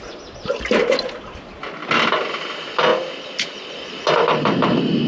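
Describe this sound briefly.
Two-burner camp stove being lit: a run of sharp igniter clicks.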